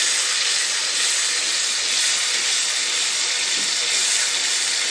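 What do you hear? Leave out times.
Onion-tomato masala sizzling steadily in a non-stick karahi as it is stirred with a spatula.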